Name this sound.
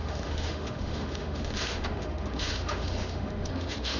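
knife chopping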